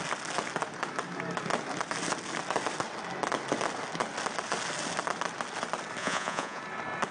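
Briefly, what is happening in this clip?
Aerial fireworks bursting overhead, a dense run of irregular bangs and crackles that goes on without a break.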